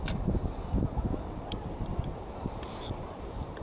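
Wind buffeting the microphone in a steady low rumble, with a few sharp clicks: one strong click just after the start and several lighter ones around the middle.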